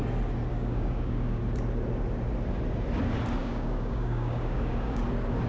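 Light aircraft's engine and propeller droning loudly and steadily inside the jump plane's cabin, with air rushing at the open door, and a few brief knocks as bodies and gear shift about.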